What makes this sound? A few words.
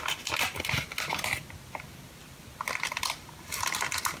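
packaging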